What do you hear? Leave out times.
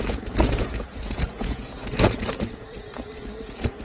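Electric bike jolting over rough off-road ground: irregular heavy knocks and rattles from the bumps, over a steady rumble and a faint wavering hum.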